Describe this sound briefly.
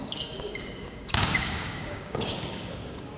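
Volleyball rallies: a dozen or so sharp slaps of the ball being hit by hands and arms and landing on the court, irregularly spaced and echoing in a large indoor hall. Players' voices call out between the hits.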